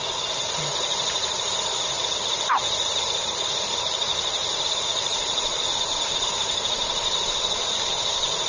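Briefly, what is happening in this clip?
Evening outdoor ambience of insects chirring steadily and high-pitched.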